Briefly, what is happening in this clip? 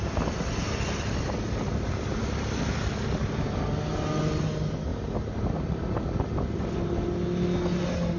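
Motorcycles riding at road speed, engines running under heavy wind noise on the microphone.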